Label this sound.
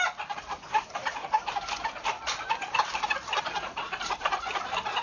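rooster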